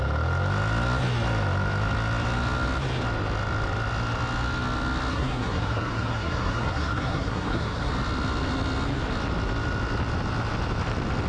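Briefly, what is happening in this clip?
Yamaha YBR 250's single-cylinder four-stroke engine accelerating hard.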